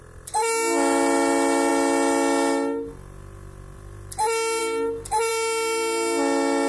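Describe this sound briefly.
Nathan Airchime P3 triple-bell train air horn blowing its chord of several notes.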